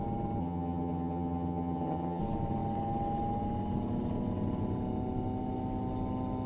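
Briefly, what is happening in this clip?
A MAN Lion's City CNG bus's six-cylinder natural-gas engine and ZF Ecolife automatic gearbox, heard from on board as a whine over a low road rumble, its pitch rising and falling as the bus accelerates, changes gear and slows.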